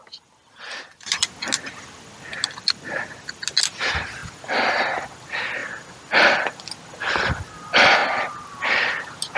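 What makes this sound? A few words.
breathing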